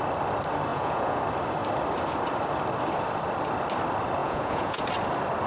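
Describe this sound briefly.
Scattered small clicks and taps of hands fitting a remote-start hood pin switch and its wire at a car's hood hinge, over steady background noise.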